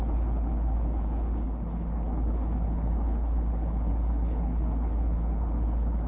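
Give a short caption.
Airliner cabin noise: a steady rumble of engines and airflow.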